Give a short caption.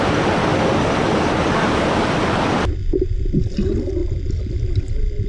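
Forest stream rushing over rocks: a steady, full noise of flowing water.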